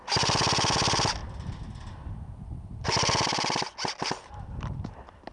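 An airsoft gun fires two full-auto bursts of rapid, evenly spaced shots, the first about a second long and the second a little shorter, a couple of seconds apart. A few single sharp clicks follow near the end.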